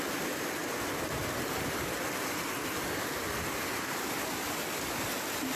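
Floodwater rushing and churning as it pours across a road, a steady, continuous rush of water.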